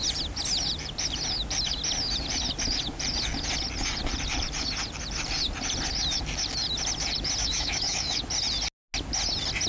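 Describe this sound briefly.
Common kingfisher nestlings calling in the nest.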